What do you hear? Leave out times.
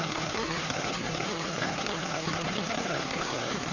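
Quadcopter's electric motors and propellers running in flight, picked up on the airframe: a steady low hum under a dense rushing noise.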